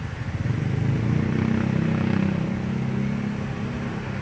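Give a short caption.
Street traffic: cars and other road vehicles driving past in a steady low rumble.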